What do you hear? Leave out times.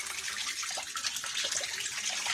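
A jet of water pouring into a fish tank, with a steady splashing hiss as it churns the surface.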